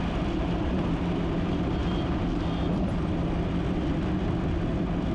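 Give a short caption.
Steady road noise of a car driving on a city road: engine and tyre hum with passing traffic.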